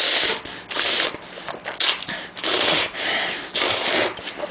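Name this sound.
noodle slurping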